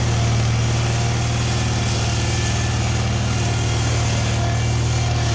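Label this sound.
tractor engine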